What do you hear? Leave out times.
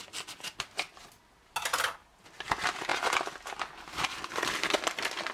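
Scissors cutting open a paper mailing envelope.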